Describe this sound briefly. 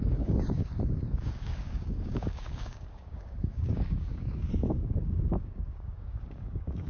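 Wind buffeting the microphone in a low rumble, with irregular crunching footsteps through dry undergrowth.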